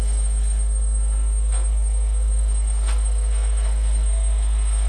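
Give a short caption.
A steady, very deep drone sounds throughout.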